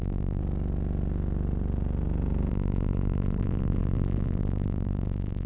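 A loud, steady low buzzing drone that starts abruptly and holds one even pitch throughout.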